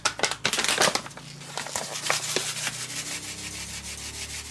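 A spice bag of ground pepper crinkling as it is opened and handled, with sharp irregular crackles for the first second and a half. Then comes a quicker, softer rustling as the bag is shaken out.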